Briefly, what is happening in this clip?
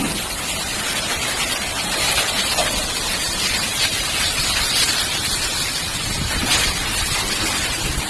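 Heavy rain with strong wind.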